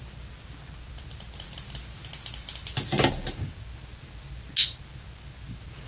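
Light, quick clicking and tapping from small hard objects being handled, with a soft knock about three seconds in and one sharp click near five seconds in.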